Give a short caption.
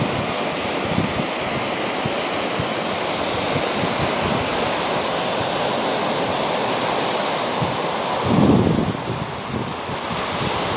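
Sea surf: small waves breaking and washing up a sandy beach, a steady rush of foam. Gusts of wind buffet the microphone now and then.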